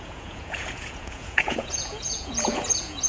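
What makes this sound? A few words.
outdoor ambience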